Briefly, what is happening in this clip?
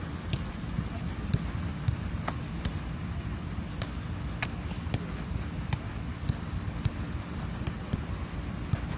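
Footballs being kicked in quick passes.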